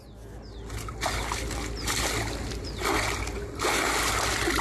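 Water splashing as a big rohu thrashes in a landing net and is pulled out at the water's edge, in several bursts that grow, loudest near the end.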